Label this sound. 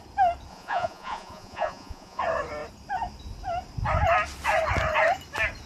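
hound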